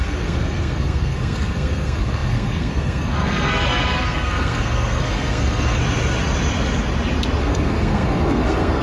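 Airbus A321 airliner with IAE V2500 turbofans climbing out after takeoff, heard from the ground as a steady low jet rumble. A brief whining tone rises over it about three and a half seconds in.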